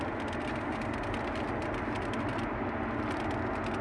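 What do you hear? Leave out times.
Steady road noise of a car driving along a highway, heard from inside the cabin: a continuous low rumble with a rushing hiss and no change in pace.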